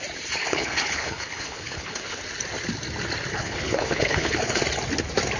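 Shallow pond water trickling and lapping, with small scattered splashes.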